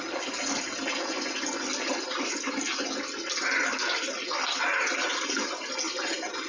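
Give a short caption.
Water splashing and running during hand-washing of laundry: a cloth swished in a basin of soapy water and scrubbed with a bristle brush on wet concrete, with scattered brief scrubbing and splashing strokes.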